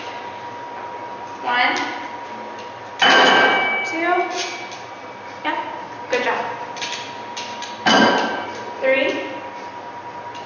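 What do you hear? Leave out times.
Weight stack of a Hoist selectorized leg press clanking as it is worked through reps.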